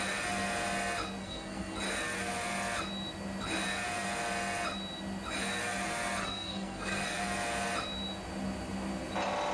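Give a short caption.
Okuma lathe spindle motor, run by a VACIII D22 spindle drive under test after repair.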